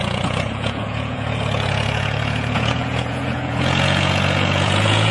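Steady motor drone of model tractors pulling a load. About four seconds in it gets louder and rises slightly in pitch, as if working harder.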